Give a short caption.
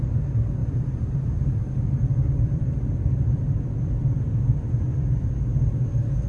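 A car's engine and road noise heard from inside the cabin while driving: a steady low rumble that holds an even level throughout.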